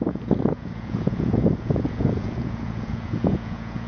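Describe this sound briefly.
Bentley Continental GTC's W12 engine running under throttle as the all-wheel-drive car slides through snow.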